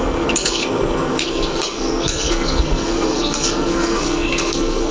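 Steel spoon scraping and clinking against a stainless steel kadai as boiled, mashed potatoes are stirred, in irregular knocks about every half second to a second. Under it runs the steady hum of an induction cooktop.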